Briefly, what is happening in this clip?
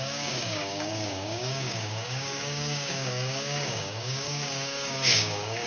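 Honeybees buzzing around a hive: a steady drone that wavers slowly up and down in pitch.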